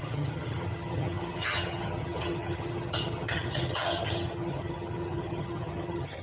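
A few sharp clicks and light clatters of raw chicken pieces being set down and handled on a metal baking tray, the loudest about one and a half seconds in and around four seconds. Under them runs a steady low hum that cuts off shortly before the end.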